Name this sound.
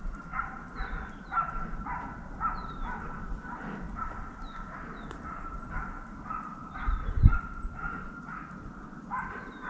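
dog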